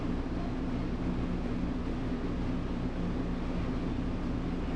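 Steady machine hum with a rushing noise underneath, unchanging throughout.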